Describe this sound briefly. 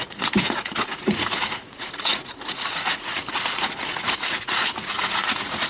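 Aluminium foil being unwrapped, crumpled and folded by hand.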